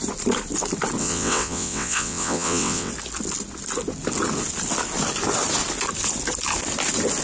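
An animal's sounds: many short, irregular clicks and snaps.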